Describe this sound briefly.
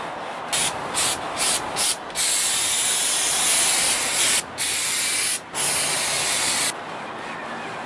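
Aerosol spray can being sprayed.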